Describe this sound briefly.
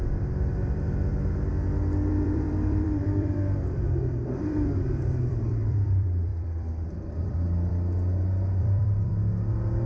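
1987 Porsche 911 Carrera 3.2's air-cooled flat-six, heard from inside the cabin on track. The engine note falls as the car slows for a corner.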